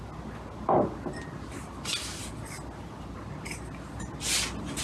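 A porcelain teacup set down on a wooden workbench with one sharp knock about half a second in, then a few soft scrapes and taps as a tea infuser is lowered into the cup.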